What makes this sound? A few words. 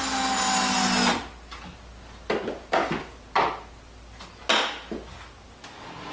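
cordless drill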